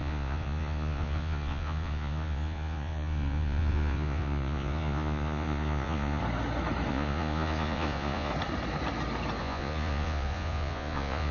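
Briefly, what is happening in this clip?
Heavy diesel earthmoving machinery running steadily, a deep low engine hum under a continuous rough mechanical noise. The low note shifts in strength a few times.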